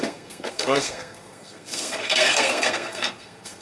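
Metal pans and utensils clattering on a kitchen range. There is a sharp knock at the start, then a rough, hissy stretch of about a second and a half beginning about two seconds in.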